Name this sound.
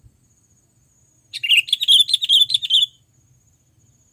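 bulbul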